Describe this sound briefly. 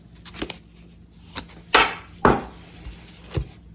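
Oracle cards being handled by hand: a long run of light clicks and flicks as the cards are pushed through and flipped in the hand. Later come several louder slaps as cards are laid down one by one on the cloth-covered table. A faint steady hum runs underneath.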